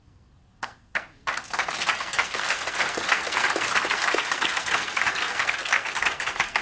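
Audience applause: two lone claps about half a second in, then the whole room breaks into loud, dense clapping that thins out near the end.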